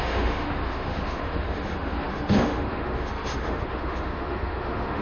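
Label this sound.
vehicle engine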